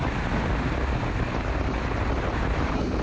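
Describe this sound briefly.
Loud, steady wind rush on the microphone from riding a 2015 Yamaha FJ-09 motorcycle at road speed.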